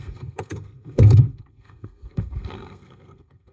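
Handling noises in a fishing boat: a run of small knocks and taps, one loud thump just over half a second in, then a short rustle, as a caught northern pike is taken from the live well and laid on a measuring board.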